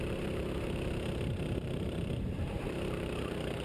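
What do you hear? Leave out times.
Racing kart engine running hard from on board, its pitch rising and falling over and over as the throttle is opened and closed through a series of corners.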